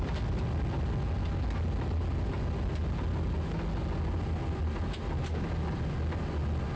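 Loud, steady rumble in the cockpit of an Airbus A340 rolling out along the runway after touchdown: engine, airflow and wheel noise together, with a few faint clicks.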